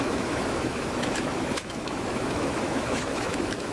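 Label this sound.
rushing noise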